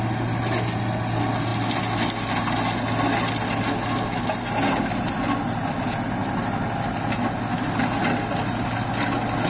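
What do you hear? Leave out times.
Four-cylinder Deutz-Fahr Agrolux 80 tractor engine running under PTO load, driving a Maschio Terminator 180 flail shredder, with a steady low drone.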